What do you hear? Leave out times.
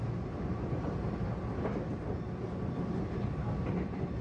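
Cabin noise inside a Taiwan Railway EMU500 electric multiple unit running at speed: a steady rumble of wheels on rail with a faint steady whine.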